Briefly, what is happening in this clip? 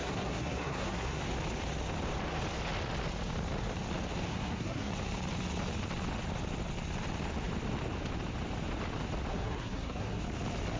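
Racing kart engine running hard, heard close from onboard, its note rising and falling with the throttle through the corners.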